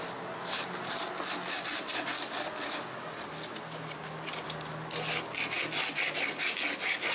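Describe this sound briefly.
Sandpaper on a hand-held sanding block rasping against a wooden bowl blank spinning on a wood lathe, in long passes with short lulls between them, over a faint lathe motor hum. The sanding is taking off torn, fuzzy wood fibres left on the turned surface.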